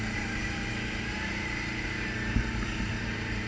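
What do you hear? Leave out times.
ATV engine running steadily while the quad is ridden along a dirt trail.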